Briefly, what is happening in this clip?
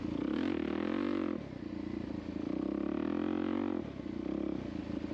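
Single-cylinder motorcycle engine being ridden, its revs rising and falling again and again as the throttle is opened and eased off.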